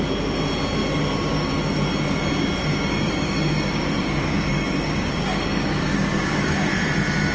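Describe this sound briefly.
Steady running noise of a large PVC pipe extrusion line: a continuous machine din with a low hum and several high whines, holding the same level throughout.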